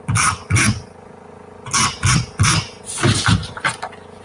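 A tape runner drawn in short strokes across the back of a cardstock mat, laying down adhesive: about six brief rasps, two near the start and a quicker run of four in the middle.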